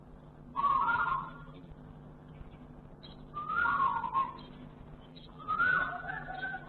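A cat meowing out of sight: four drawn-out meows, each rising and falling in pitch, spaced irregularly over several seconds.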